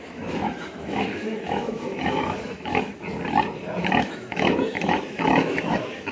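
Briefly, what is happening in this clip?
Pigs vocalising.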